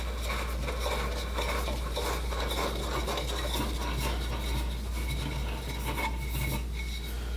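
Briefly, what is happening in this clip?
A solid mahogany table leg being twisted off its threaded mount, wood rubbing and scraping against the mounting block.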